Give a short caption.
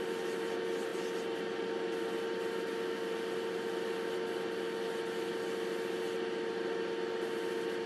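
Paint booth ventilation fans running with a steady, loud drone and hum, with the hiss of a paint spray gun on top that drops back briefly several times as the trigger is let off.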